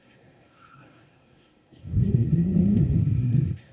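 A person's loud, rough, low groan lasting almost two seconds, starting about halfway through after a quiet stretch.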